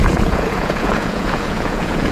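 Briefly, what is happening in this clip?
Mountain bike ridden along a dirt trail: a steady rush of tyre and wind noise with scattered sharp clicks and rattles from the bike.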